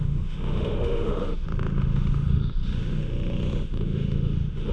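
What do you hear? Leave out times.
Domestic cat purring steadily, close up, while it is stroked: a low rhythmic rumble, the sign of a relaxed, content cat.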